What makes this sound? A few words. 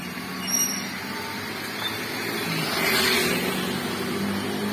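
vehicle engine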